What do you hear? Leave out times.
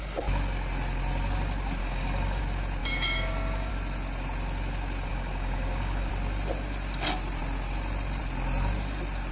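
Diesel engines of an Eicher 551 tractor and a JCB backhoe loader running at idle, a steady low drone.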